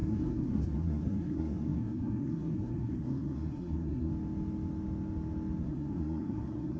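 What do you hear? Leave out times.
Boeing 777's Pratt & Whitney PW4000-series turbofans spooling up.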